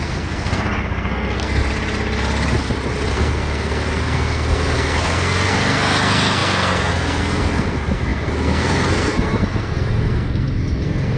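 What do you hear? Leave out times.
ZAZ 968M Zaporozhets's rear-mounted air-cooled V4 engine running steadily under load as the car drives along a muddy track.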